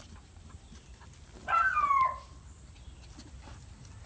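A beagle puppy gives one short, high-pitched cry that falls in pitch, about halfway through.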